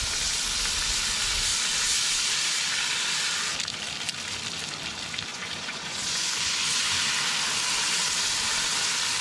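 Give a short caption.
Garlic butter shrimp frying in a skillet.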